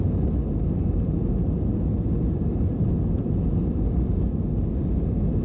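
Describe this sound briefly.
Airbus A320 jet engines at takeoff thrust heard from inside the cabin: a loud, steady roar through the takeoff roll and climb-out.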